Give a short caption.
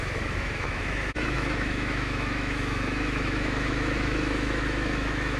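Honda CRF250L dual-sport motorcycle's single-cylinder four-stroke engine running at trail speed, its note rising and falling with the throttle.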